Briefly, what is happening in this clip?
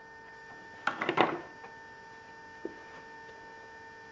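Steady electrical hum with a whine-like tone.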